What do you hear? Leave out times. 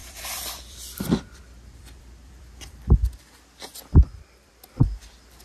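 An LP in its cardboard jacket being slid into a plastic crate of records with a rustling scrape.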